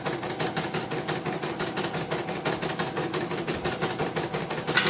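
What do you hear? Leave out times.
Computerized embroidery machine stitching steadily.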